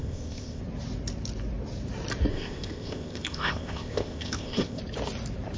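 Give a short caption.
Powdery blender-crushed ice being bitten and chewed close to the microphone: irregular crisp crunches, some much louder than others.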